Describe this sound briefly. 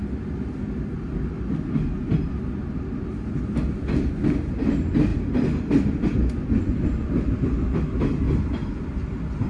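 Hanshin 9300-series electric train pulling away and running over pointwork, heard from inside the driver's cab: a steady low rumble of the running gear.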